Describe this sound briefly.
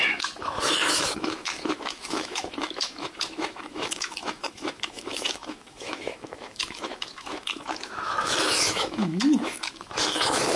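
Close-up eating sounds: crunchy bites and chewing of bamboo shoots, many short crisp clicks, mixed with a few longer slurps of noodles.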